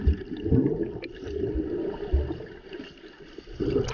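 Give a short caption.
Splashing and gurgling water from swimmers, heard by a camera at the waterline.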